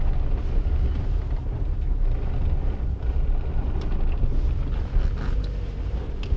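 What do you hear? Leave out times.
Low rumble of a car's engine and tyres heard from inside the moving car, with a few scattered knocks and rattles.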